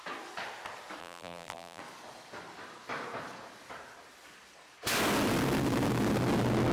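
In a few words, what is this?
firecracker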